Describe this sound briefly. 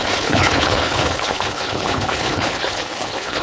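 Coconut milk poured into a hot pan of curry-paste-fried vegetables, sizzling loudly with a steady low rumble underneath.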